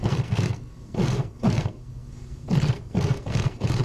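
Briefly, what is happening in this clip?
Industrial sewing machine stitching the thick, padded seam of a car sun visor in slow stop-start runs, its motor humming steadily between runs.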